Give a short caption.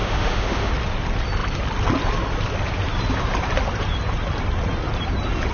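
Beach surf.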